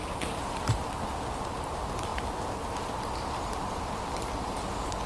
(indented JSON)
{
  "title": "Highland Water, Minstead, UK - Rain, stream, passing cyclists, child in the distance",
  "date": "2017-01-01 14:46:00",
  "description": "Tascam DR-40 in the rain",
  "latitude": "50.88",
  "longitude": "-1.65",
  "altitude": "63",
  "timezone": "Europe/Berlin"
}